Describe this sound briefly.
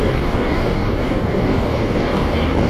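Steady running noise of a vehicle on the move: a constant low engine drone under even road noise.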